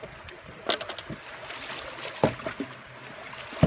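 River water flowing steadily, with three short sharp knocks spread through it, the last the loudest.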